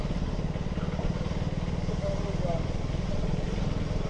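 Single-cylinder motorcycle engine running steadily at low speed, with a fast, even pulse.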